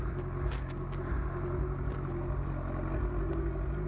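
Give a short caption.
Honda CB1000R's inline-four engine running at low, fairly steady revs as the motorcycle rides slowly in traffic, with wind buffeting the microphone and a few scattered clicks.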